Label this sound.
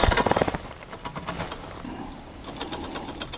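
fishing reel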